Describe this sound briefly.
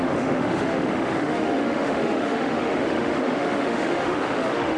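A pack of dirt modified race cars' engines running hard together, a loud, continuous, unbroken roar heard from the grandstand inside an enclosed arena.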